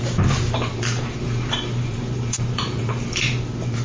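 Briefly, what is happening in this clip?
Mouth sounds of eating barbecue pork ribs: chewing, lip smacks and finger licking, heard as scattered small wet clicks over a steady low hum.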